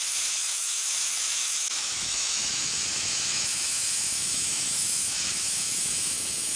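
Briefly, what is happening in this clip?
Makita 9556NB angle grinder with a sanding disc grinding the rust off a steel sickle blade: it spins briefly free.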